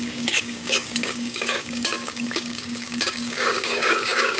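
Chopped ginger sizzling in hot oil in a metal pot, with a utensil clicking and scraping against the pot as it is stirred. The sizzle grows fuller about three and a half seconds in.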